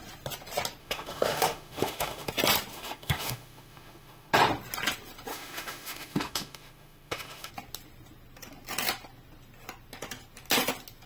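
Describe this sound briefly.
A cardboard toy box and its packaging insert being handled and opened by hand: irregular rustling, scraping and sharp clicks.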